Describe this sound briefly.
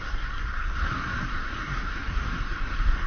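Whitewater rushing around an inflatable kayak running a rapid, with wind buffeting the microphone.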